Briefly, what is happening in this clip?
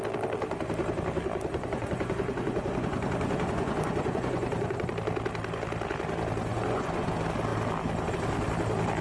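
UH-1J helicopter hovering low overhead. Its two-bladed main rotor and turbine engine give a steady, rapid chop that holds unchanged.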